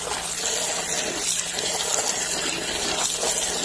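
A stream of water pouring steadily into a metal bowl of fresh dates, with a hand swishing and rubbing the dates as they are washed.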